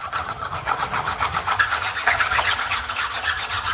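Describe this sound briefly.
A hand saw cuts through a wooden block in back-and-forth strokes.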